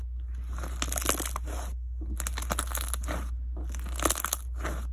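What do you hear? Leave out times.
Clear jiggly slime being squished, pinched and squeezed by hand, giving dense crackling and popping clicks.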